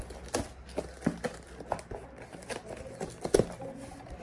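Cardboard shipping box being handled and opened by hand: irregular scraping, rustling and sharp knocks of cardboard, the loudest knock about three and a half seconds in.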